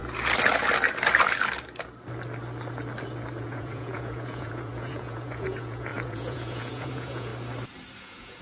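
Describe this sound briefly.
A pot of mussels boiling hard, with a steady bubbling over a constant low hum.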